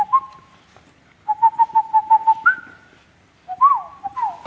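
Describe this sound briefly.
A person whistling: two fast warbling trills on one note, each ending in a short higher note.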